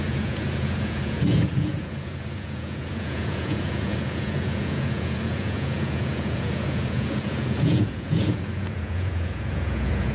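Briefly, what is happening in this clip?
Industrial single-needle lockstitch sewing machine stitching two fabrics joined through a fabric joint folder, over a steady motor hum.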